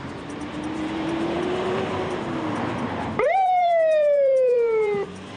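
A passing vehicle's noise, then a loud siren-like tone that starts suddenly, slides steadily down in pitch for about two seconds, and cuts off.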